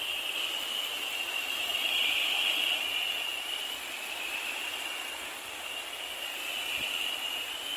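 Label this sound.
waves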